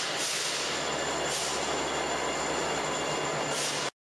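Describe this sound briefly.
Metra MP36PH-3S diesel locomotive running steadily at full throttle in Notch 8, a loud engine drone with steady tones in it, cut through by four short, sharp hisses of air.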